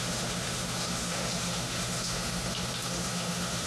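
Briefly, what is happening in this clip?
Tofu cubes frying in hot oil in a stainless steel saucepan to crisp a crust on the outside: a steady sizzle with many scattered crackles and pops. A low steady hum runs underneath.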